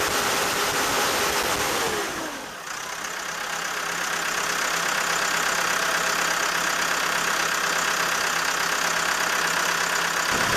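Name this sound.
diesel engine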